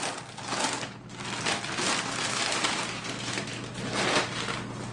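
Clear plastic polybag crinkling and rustling in uneven surges as a nylon sling bag is pulled out of it and unwrapped.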